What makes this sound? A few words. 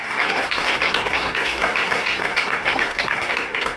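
applause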